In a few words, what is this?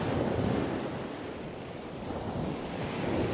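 ocean surf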